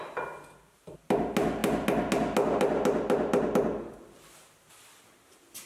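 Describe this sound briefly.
Hammer striking a steel rod in the rear torsion bar housing of a Porsche 911.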